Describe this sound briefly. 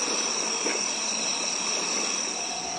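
Crickets and other insects chirping steadily in several high, continuous trills.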